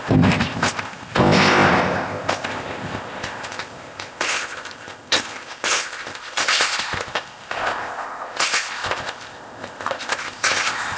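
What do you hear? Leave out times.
Battle sounds of scattered gunshots with heavy explosions.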